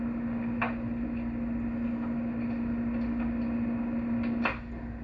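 Light knocks and clicks from wooden crib rails being handled and fitted, over a steady electrical hum. The hum cuts off with a sharper click about three quarters of the way through.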